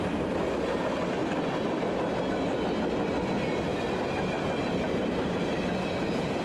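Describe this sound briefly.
Freight train Q424 passing close by: a loud, steady rumble of steel wheels on rail as covered hoppers, autoracks and coal cars roll past.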